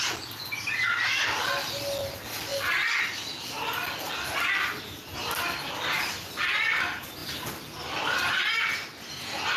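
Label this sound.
parrot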